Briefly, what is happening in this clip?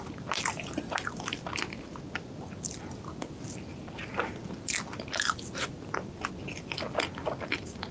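Close-miked eating sounds: soft, wet chewing of strawberry crepe cake and cream, with frequent irregular mouth clicks and smacks.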